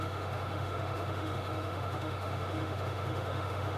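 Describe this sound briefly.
Singer Fashion Mate 3333 electric sewing machine running at a steady speed, stitching a honeycomb decorative stitch.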